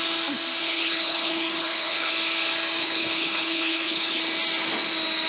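A 60-volt cordless electric leaf blower running flat out, with a steady motor whine over the rush of air as it blows snow off a car.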